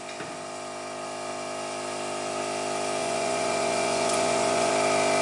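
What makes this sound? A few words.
power tool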